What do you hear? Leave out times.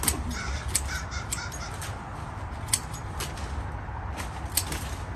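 Hand pruning shears snipping hydrangea stems.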